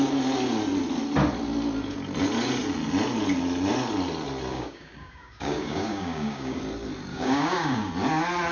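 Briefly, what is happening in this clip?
A person imitating a chainsaw with his voice: a buzzing drone whose pitch swoops up and down like a revving engine, in about five long stretches with short pauses for breath between them.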